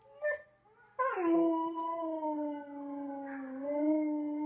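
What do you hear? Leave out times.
A dog gives a short yip.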